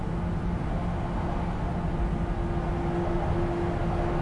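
A JR 475 series EMU running through a tunnel, heard from the deck of its motor car: a steady rumble with a droning hum from the MT54 DC traction motors and 19:80 gear mesh. The hum grows stronger about two and a half seconds in.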